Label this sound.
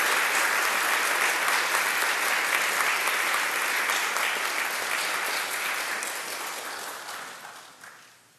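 applause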